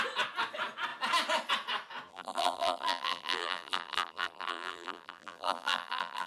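A small group of men and a woman laughing together, several voices overlapping in quick, repeated chuckles.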